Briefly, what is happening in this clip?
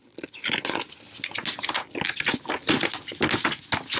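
A glossy paper brochure rustling and crinkling as it is handled and turned over close to the microphone.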